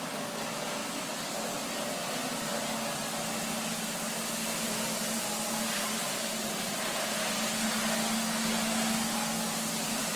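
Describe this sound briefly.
Nilfisk BA531D walk-behind scrubber dryer running steadily: a constant motor hum under a wide hiss of air.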